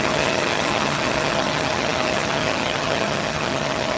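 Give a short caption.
Swiss Be 6/8 'Crocodile' electric locomotive running along the track with a steady rumble and a steady whine, slowly fading as it moves away.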